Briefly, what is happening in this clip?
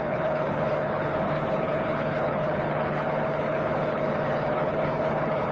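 Kubota M8200 diesel tractor running steadily at working speed, driving a bush hog (rotary cutter) through brush. It holds one constant drone with no change in pitch.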